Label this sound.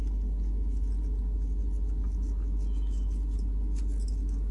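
seed sprinkling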